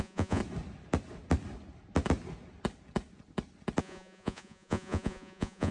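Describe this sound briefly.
A 200-shot firework cake firing in rapid succession: a long stream of sharp reports from shells launching and bursting.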